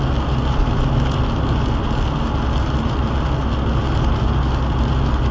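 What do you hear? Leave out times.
Steady road noise inside a car driving on a wet highway: tyres hissing on the wet road surface and rain on the windscreen, over a low rumble.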